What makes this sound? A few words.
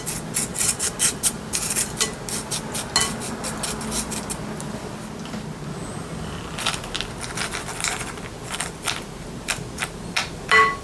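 frying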